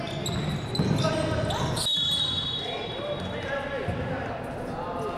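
Indoor basketball game: voices calling across a large, echoing gym and a ball bouncing, with one steady high whistle blast of about a second a little over one and a half seconds in, the sign of a referee stopping play.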